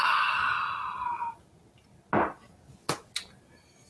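A man's long breathy sigh, about a second and a half, near the start; later two short sharp clicks.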